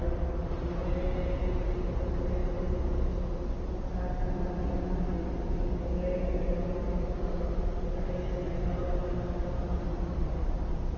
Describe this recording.
some women (italian?) praying in the empty church. recorded june 4, 2008. - project: "hasenbrot - a private sound diary"